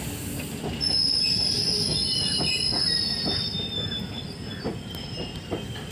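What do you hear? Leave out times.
Passenger train coaches rolling slowly past with a steady rumble and regular clickety-clack over the rail joints.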